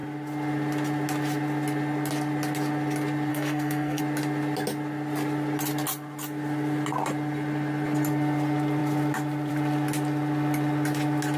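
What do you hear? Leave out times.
Scattered clinks and knocks of a spoon and dropped ingredients against a stone-coated cooking pot as vegetables are added to a stew and stirred, about a dozen sharp strikes spread through, over a steady hum.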